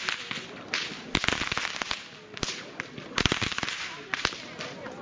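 Several Hungarian herdsmen's whips (karikás ostor) being cracked together in csergetés: sharp cracks in quick, rhythmic runs, with short gaps between the runs.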